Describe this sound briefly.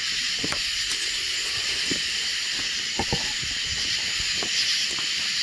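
Steady chorus of night insects, an even shrill hiss in several layers, with a few scattered knocks and clicks of handling close by.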